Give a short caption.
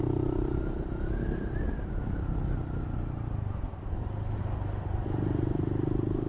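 Honda Monkey 125's single-cylinder four-stroke engine running as the bike rides along.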